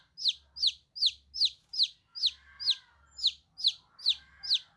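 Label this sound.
chick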